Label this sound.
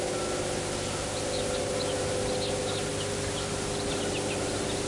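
chirps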